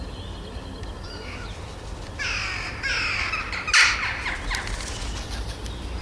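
Western jackdaw calling: a few short calls in quick succession about halfway through, the last one the loudest and sharpest.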